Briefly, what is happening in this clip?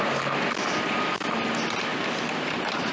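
Scattered clicks of a small ratchet wrench working a bolt in a car's engine bay, with light metallic clinks of tool handling.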